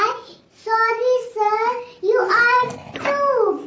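A young girl's voice delivering a line of a story, with wide rises and falls in pitch across several short phrases.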